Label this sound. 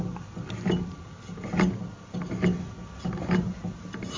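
projector colour wheel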